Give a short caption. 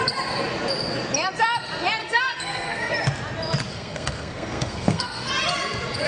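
Youth basketball game on a gym's hardwood court: the ball bouncing as it is dribbled and sneakers squeaking, under steady shouting and chatter from players and spectators.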